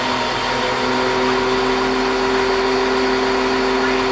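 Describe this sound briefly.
Caterpillar 972H wheel loader's C11 diesel engine and hydraulics running, heard from inside the cab as the bucket is raised.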